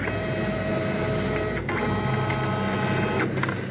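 Kyocera M2040dn copier's flatbed scanner running a scan: the scan head's motor runs with a steady pitched whir in two stretches, split by a brief pause near the middle, and stops about three and a half seconds in.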